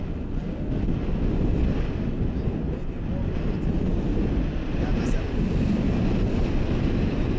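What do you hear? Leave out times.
Airflow buffeting the camera microphone in flight under a tandem paraglider.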